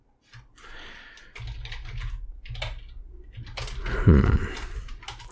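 Typing on a computer keyboard: runs of quick key clicks as a terminal command is entered. A brief low voiced sound comes about four seconds in.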